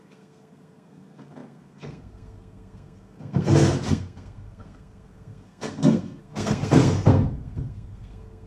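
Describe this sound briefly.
Fridge-freezer door and drawer opened and shut.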